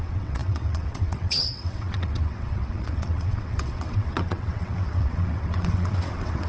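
Lovebird's feet tapping and clicking on laptop keys as it steps about the keyboard, with one short, sharp, high chirp about one and a half seconds in, over a low steady hum.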